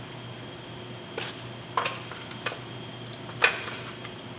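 Kitchen knife tapping and knocking on a cutting board as celery stalks are cut and moved about: a few sharp, irregular knocks, the loudest about three and a half seconds in, over a steady low hum.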